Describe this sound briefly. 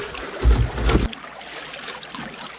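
Water pouring and splashing as a sluice box is rinsed out into a plastic gold pan.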